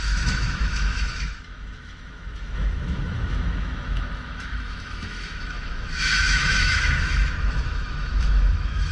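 CAT 299D3 compact track loader's diesel engine running under work, a steady deep rumble. A high whine over it drops away about one and a half seconds in, returns briefly in the middle and comes back near the end.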